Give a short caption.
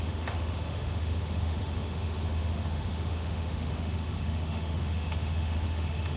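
Steady low background rumble.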